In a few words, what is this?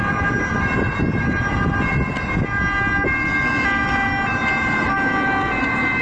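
siren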